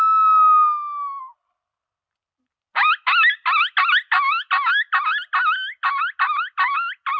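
Dead End Game Calls Road Rage Howler, a three-reed latex coyote mouth call, blown to imitate a coyote: the tail of a long held howl that sags slightly in pitch and stops, then after a short silence a fast run of short, wavering yips, about three a second.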